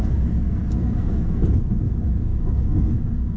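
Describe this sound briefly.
A car driving on a highway, heard from inside the cabin: a steady low rumble of road and engine noise.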